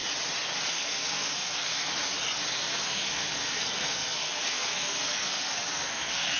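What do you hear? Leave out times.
Garden hose with a spray nozzle sending a steady stream of water through the fins of an air-conditioner condenser coil, rinsing the acid coil-cleaner foam out of it. An even, unbroken hiss of spraying water.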